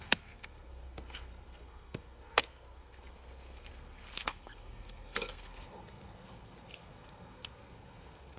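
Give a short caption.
Hatchet splitting a stick of firewood into kindling.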